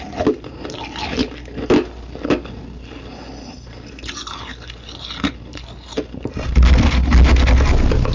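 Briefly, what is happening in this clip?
Crushed ice close to the microphone.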